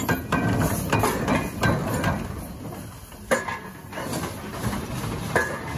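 The steam engine and gearing of a 1920s 90-ton Ruston Hornsby steam face shovel running, with a steady rumble and irregular clattering, and two sharp knocks about three and a half and five and a half seconds in.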